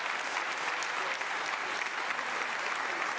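Crowd applauding steadily: many hands clapping at once in a dense, unbroken wash of claps.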